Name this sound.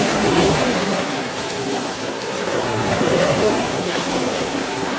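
ocean waves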